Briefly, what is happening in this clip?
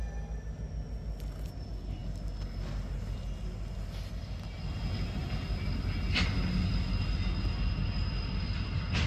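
EMD SD70M diesel-electric locomotive running at low speed as it moves a train of empty covered grain hoppers: a steady low engine rumble with wheel and car clatter and a thin high squeal that drifts in pitch.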